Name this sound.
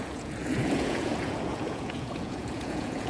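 sea waves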